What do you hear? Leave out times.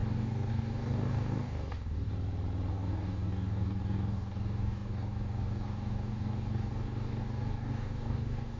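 Harley-Davidson Breakout 117's Milwaukee-Eight 117 V-twin running through Vance & Hines Eliminator 300 slip-on mufflers while the bike is ridden.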